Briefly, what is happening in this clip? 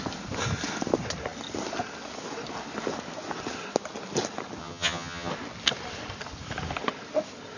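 Footsteps on dry, rocky ground and brush scraping against clothing, with scattered clicks and knocks of gear being handled.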